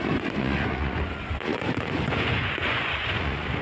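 Aerial fireworks going off: a string of sharp bangs, with a dense crackling stretch from about one and a half seconds in that lasts nearly two seconds.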